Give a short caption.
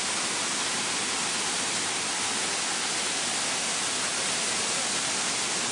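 Waterfall pouring onto rocks.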